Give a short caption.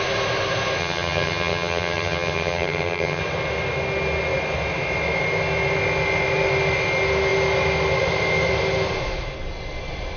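Jet airliner's turbofan engines running with a steady whine.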